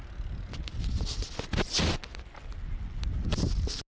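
Wind buffeting a phone's microphone with irregular rattles and bumps, the sound of riding a bicycle while filming.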